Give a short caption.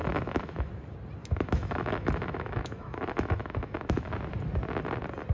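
Aerial firework shells bursting, with many sharp bangs in quick, irregular succession over a continuous background rumble.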